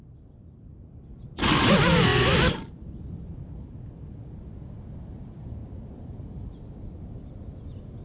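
An FPV quadcopter's motors whine in a single loud burst of about a second, wavering in pitch, which fits a turtle-mode attempt to flip the crashed drone over in the grass. A steady outdoor background noise follows.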